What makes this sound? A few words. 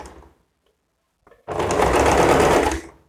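sewing machine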